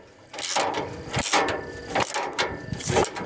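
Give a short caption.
Hand ratchet wrench clicking in repeated short strokes, tightening the fuel tank strap bolts.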